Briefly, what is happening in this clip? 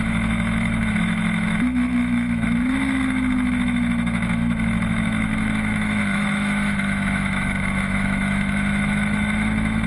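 Sport motorcycle engine heard from a camera mounted on the bike, running at mostly steady revs while riding along, its note dipping and coming back up a few times as the throttle changes.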